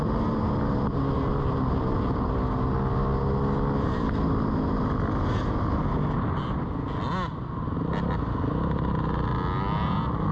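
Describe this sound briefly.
Dirt bike engines running at speed, the nearest bike loudest, its pitch rising and falling again and again as the throttle opens and closes through the gears, with other dirt bikes revving around it.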